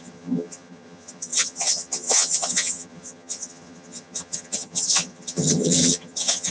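A sealed 1989 Score football card pack wrapper crinkling and crackling in a series of short, sharp clicks as gloved hands handle it and snip it open with scissors. A brief low pitched sound comes about five and a half seconds in.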